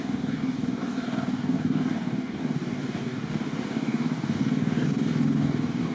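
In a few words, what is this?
engine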